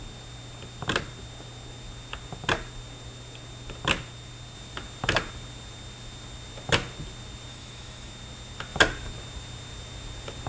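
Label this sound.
clicks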